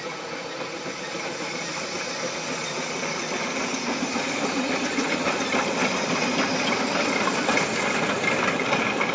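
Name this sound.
steam locomotive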